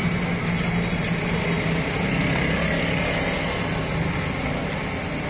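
Steady engine drone of street traffic, with a low hum.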